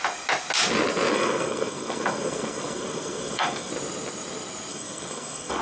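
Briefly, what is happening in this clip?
Portable gas stove being lit.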